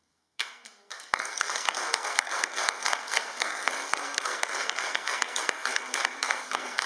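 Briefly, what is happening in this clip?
Applause.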